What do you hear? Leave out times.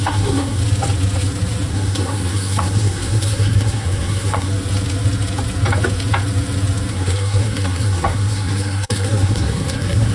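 Boiled potatoes and sautéed vegetables frying in a non-stick pan while a spatula stirs and mashes them, with a light sizzle and scattered taps and scrapes of the spatula on the pan. A steady low hum runs underneath.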